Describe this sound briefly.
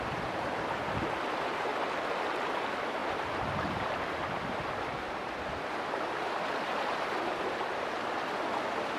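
Muddy floodwater rushing through a flooded street, a steady rushing noise.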